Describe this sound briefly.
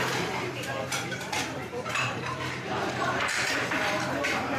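Restaurant clatter.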